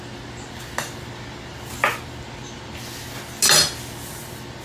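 Kitchen knife knocking against a wooden cutting board while slicing bell peppers into strips: a few sharp, separate knocks about a second apart, the loudest near four seconds in.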